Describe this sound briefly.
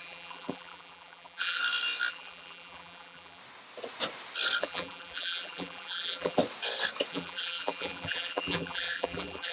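Sawmill bandsaw-blade sharpener grinding the teeth one after another with its CBN wheel.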